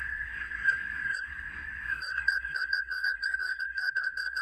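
Plastic toy whistle held in a dog's mouth, sounding one steady high note and then, from about two seconds in, a quick run of short chirping toots, about six a second.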